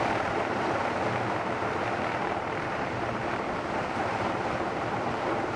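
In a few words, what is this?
helicopter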